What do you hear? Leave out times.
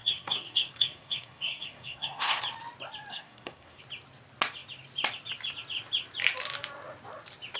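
Small river crabs being broken and shelled by hand over a steel bowl with water: wet crackling and sharp clicks.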